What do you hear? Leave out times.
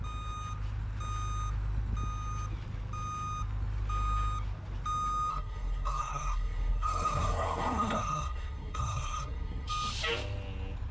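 Ford L8000 dump truck reversing.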